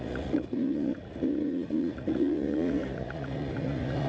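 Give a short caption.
Dirt bike engine running hard off-road, revving up and down over and over, with a few sharp knocks in between.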